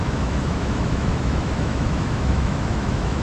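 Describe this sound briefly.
Steady rushing of a mountain river flowing below a bridge: an even hiss of water that holds the same level throughout.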